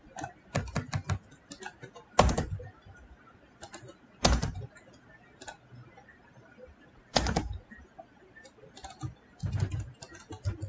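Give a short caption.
Typing on a computer keyboard: irregular runs of keystrokes with short pauses between them.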